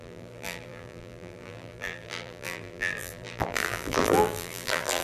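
Makeup items being handled: a few faint taps, then about three and a half seconds in a burst of louder clicks and knocks as the brush is put down and the next product picked up.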